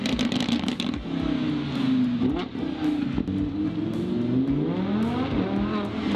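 Lamborghini Huracán's V10 engine revving and accelerating, its pitch rising and falling several times through throttle blips and gear changes, with a quick run of crackles in the first second.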